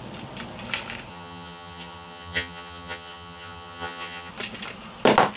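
Small metallic clicks of a steel split ring being opened and worked onto the top of a fishing flasher with split ring pliers: a few sharp, widely spaced clicks, then a louder clatter of handling near the end.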